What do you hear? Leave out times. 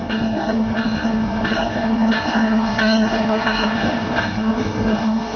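Canadian Pacific diesel freight locomotives passing close by with a steady engine hum.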